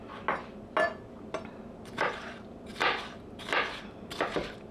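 Kitchen knife slicing a bell pepper on a cutting board: about eight separate knocks of the blade on the board at an uneven, unhurried pace.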